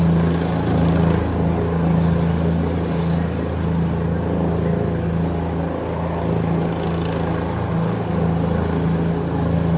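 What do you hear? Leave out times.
Helicopter hovering nearby, its engine and rotors making a loud, steady, unbroken low hum.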